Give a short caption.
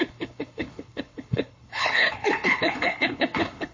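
A person laughing in a quick run of ha-ha pulses that fades out.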